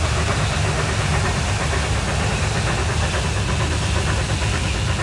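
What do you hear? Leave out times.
A 1927 Baldwin 2-8-0 Consolidation steam locomotive working toward the listener from a distance: a steady low rumble with faint exhaust chuffs.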